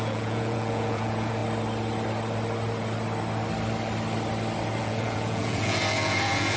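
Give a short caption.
Ploughshare mixer's electric drive running with a steady low hum.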